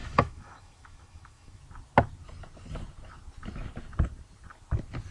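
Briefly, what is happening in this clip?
A string of irregular sharp knocks and taps.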